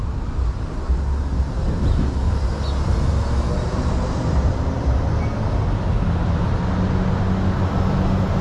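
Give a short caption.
Steady city street traffic noise with a low rumble, and a vehicle horn sounding.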